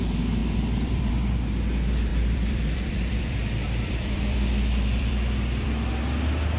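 Road traffic: motorbike and truck engines running as they pass close by, a steady low rumble.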